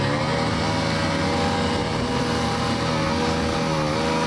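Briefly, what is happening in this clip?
Two Hero Splendor Plus motorcycles' small single-cylinder four-stroke engines revving hard under load while pulling against a Kubota compact tractor by rope, the engine pitch repeatedly rising and falling.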